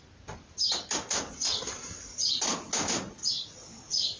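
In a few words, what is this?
bird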